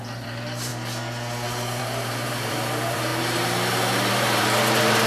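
Vintage Mimar Dynafan 425 electric fan spinning up to high speed: a steady motor hum under a slowly rising whine and blade whoosh that grow steadily louder.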